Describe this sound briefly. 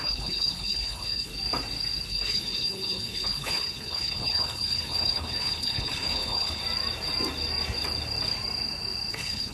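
Crickets chirping steadily in a high, continuous trill, with a few faint clicks now and then.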